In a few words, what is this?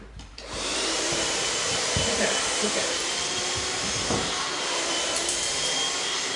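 vacuum cleaner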